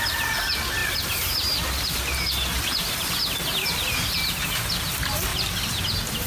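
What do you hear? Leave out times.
Chicks peeping.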